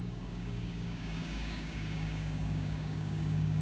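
A steady low mechanical hum with a low rumble under it, like a motor running.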